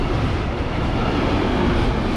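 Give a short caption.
Freight train rolling past at close range: a loud, steady rumble of steel wheels on rail, with irregular clacks as wheelsets cross rail joints.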